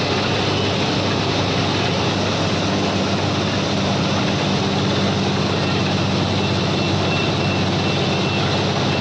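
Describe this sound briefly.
Truck-mounted borewell drilling rig running steadily, a loud, constant engine noise.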